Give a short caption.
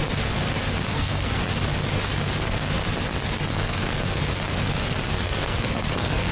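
Steady hiss of an old optical film soundtrack, with scattered faint crackles and a low hum underneath.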